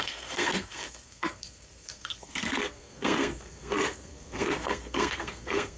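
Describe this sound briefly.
Crab-flavored potato chips being bitten and chewed.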